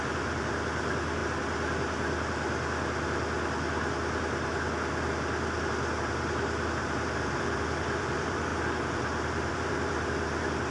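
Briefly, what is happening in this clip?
The pilot boat's engine running steadily with a low drone and a hiss over it, heard from on board.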